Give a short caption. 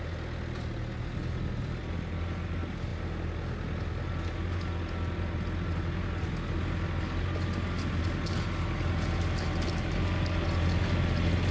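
John Deere 110 TLB's diesel engine running steadily under load while the tractor drags a three-point-hitch cultivator through the soil.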